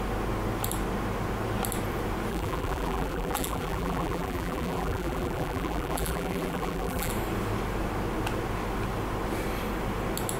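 About half a dozen faint, sharp clicks, spaced irregularly, from a computer being worked at the desk, over a low steady room hum.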